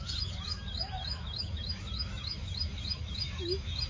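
Small bird chirping over and over, a high chirp about three to four times a second, over a steady low rumble. Near the end a few low, dipping notes come in, about two a second.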